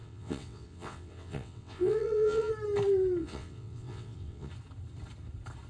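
A single drawn-out wordless call, held at one high pitch for about a second and a half starting about two seconds in, sagging slightly as it ends.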